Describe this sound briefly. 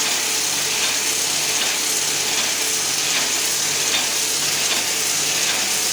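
Ryobi 3300CR offset printing press with a numbering unit running.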